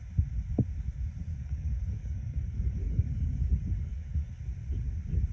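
Wind buffeting a phone microphone outdoors: an uneven low rumble that surges and drops in gusts, with a few soft knocks.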